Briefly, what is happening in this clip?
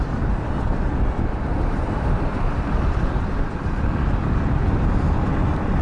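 Steady rumbling wind and road noise from a motorcycle riding at about 55–60 km/h through city traffic, picked up by a camera on the rider's helmet.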